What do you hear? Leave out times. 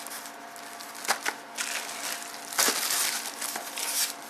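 Clear plastic wrapping crinkling and rustling in irregular bursts, with sharp crackles, as it is handled and pulled off a boxed movie camera. A faint steady hum lies underneath.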